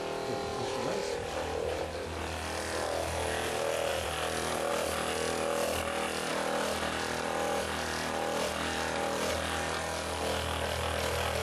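Handheld percussion massage gun running with a steady motor hum as its head pounds against the back of the shoulder.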